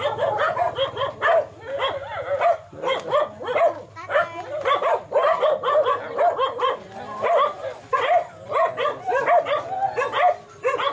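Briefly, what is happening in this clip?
Dogs barking excitedly in quick, short barks, one after another, with only brief pauses.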